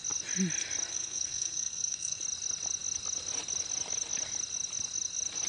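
Night insect chorus: a steady high trill with a faster pulsing note above it, going on without a break. A brief short voice sound about half a second in.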